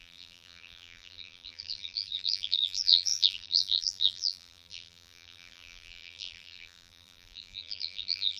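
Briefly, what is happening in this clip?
Male painted bunting singing.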